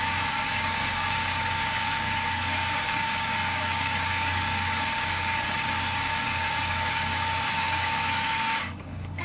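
A steady whirring hiss with a constant high tone and a low hum, unchanged throughout, that cuts off suddenly near the end, leaving faint voices underneath.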